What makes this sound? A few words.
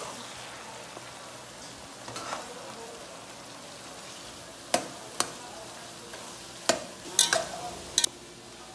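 stirring pot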